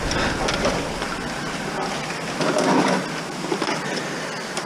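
Gloved hands handling an opened desktop computer tower: soft rustling with a few light clicks and knocks of its metal case and plastic drive bays, a cluster about three seconds in and another near four seconds.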